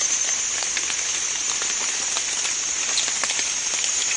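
Tropical forest ambience: a steady high-pitched insect drone over an even hiss, with scattered light ticks.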